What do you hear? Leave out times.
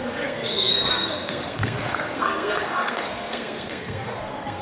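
Basketball game sounds echoing in a large gym: a ball dribbling on the court, with voices calling out throughout.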